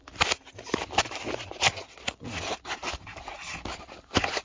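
Tools and objects being handled on a cluttered workbench: an irregular run of sharp clicks and knocks mixed with scraping, rustling handling noise.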